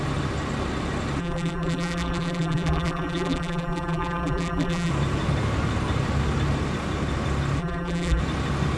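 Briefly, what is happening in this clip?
A slow line of police cars and other vehicles driving past, their engines and tyres heard over a steady low drone.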